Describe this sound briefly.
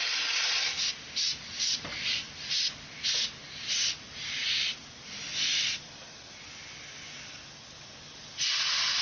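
Great Western Railway steam railmotor No. 93 working under steam: quick, regular exhaust chuffs that come further apart and fade away.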